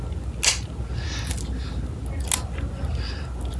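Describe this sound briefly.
Hands working a small balloon fidget toy.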